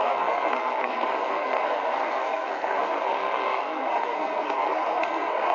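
Retekess TR103 pocket radio's small speaker playing a weak, distant daytime AM station on 600 kHz: steady static hiss with a faint announcer's voice just audible underneath, a signal at the edge of reception.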